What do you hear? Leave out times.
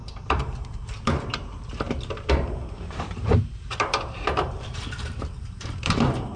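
Irregular clicks, taps and knocks of a screwdriver and metal parts on an air-conditioning condenser's sheet-metal control panel as a replacement capacitor is fastened and wired in, over a low steady hum.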